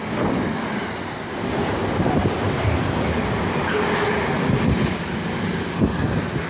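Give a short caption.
Freight train of loaded container wagons passing close alongside at speed, a continuous loud rumble with a clatter of wheels on the rails.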